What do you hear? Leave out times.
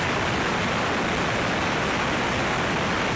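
Steady, loud rush of airflow and engine noise from a light propeller airplane in cruise flight, picked up by a camera mounted outside the cabin. It is an even roar with no clear engine pitch or breaks.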